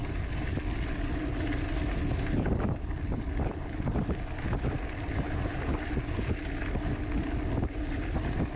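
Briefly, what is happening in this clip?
Wind buffeting an action camera's microphone over the rolling noise and rattle of a mountain bike ridden over rough, sandy forest trail, with a steady low hum and scattered knocks from the bike.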